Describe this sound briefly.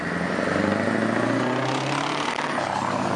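Scania 143H truck's V8 diesel with a loud custom exhaust, driving past under power.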